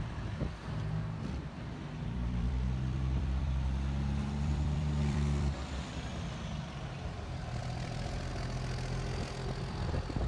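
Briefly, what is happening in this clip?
Diesel engines of large farm tractors, a John Deere and a Case IH among them, running as they drive past one after another. The engine note swells and bends in pitch as each tractor goes by.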